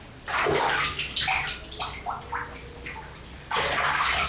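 Shallow bathwater splashing and sloshing as a hand scoops and rubs water over a Chihuahua standing in the tub, in several short, irregular splashes with a brief lull a little before three and a half seconds in.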